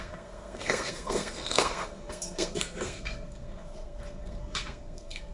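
A person chewing crunchy food with the mouth close to the microphone: irregular crisp bites and crunches, over a faint steady hum.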